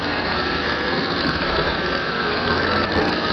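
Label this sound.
car engine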